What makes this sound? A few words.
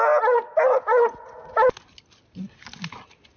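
hound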